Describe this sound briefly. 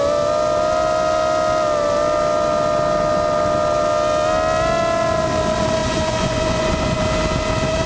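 Electric motors and two-blade 5-inch propellers of an FPV racing quadcopter, heard from its onboard camera.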